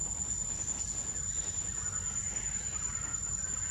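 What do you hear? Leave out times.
Outdoor forest ambience: an insect trilling steadily at a single high pitch, with scattered short bird calls and a steady low rumble underneath.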